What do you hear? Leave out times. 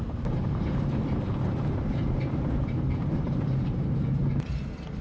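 Pickup truck driving slowly.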